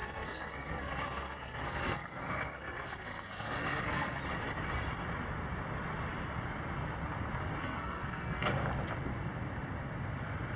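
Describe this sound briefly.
Steel crawler tracks of a New Holland 235 excavator squealing as the machine works, over a steady low rumble. The high squeal comes in two long stretches.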